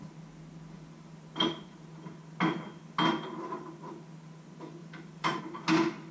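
Kitchenware knocking at the stove: five sharp knocks, some with a short ring, the loudest near the end, over a steady low hum.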